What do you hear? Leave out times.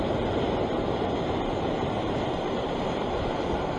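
Ocean surf washing and breaking over the rocks close below, with wind on the microphone.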